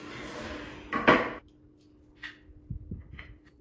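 Wooden easel base frame being turned over and set down on a hardwood floor: a scraping shuffle, then a loud wooden clatter about a second in, followed by a few light taps and knocks as it is handled.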